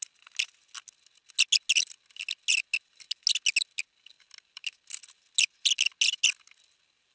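Paintbrush bristles scrubbing paint in a plastic palette and dabbing it onto paper: a quick, irregular series of short dry scratching strokes that stops about seven seconds in, with one more stroke near the end.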